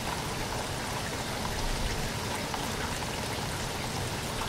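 Wind noise on a phone microphone: a steady hiss with an uneven low rumble and scattered small crackles.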